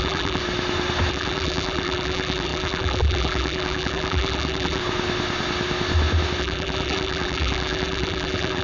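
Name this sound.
burpees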